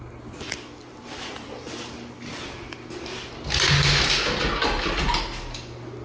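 Mirrored sliding closet door pushed open along its track about four seconds in: a loud, sudden slide that fades over a second or so. A single sharp click comes under a second in.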